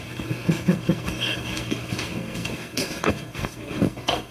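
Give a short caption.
Cats at plates of dry cat food: small, quick knocks and crunching as they jostle and eat.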